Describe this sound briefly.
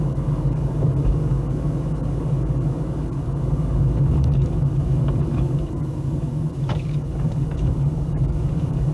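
A car's engine and road noise heard from inside the cabin while driving: a steady low rumble, with a few short knocks or bumps along the way.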